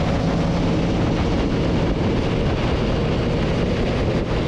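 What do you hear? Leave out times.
Motorcycle engine running at cruising speed under heavy wind rush on the microphone.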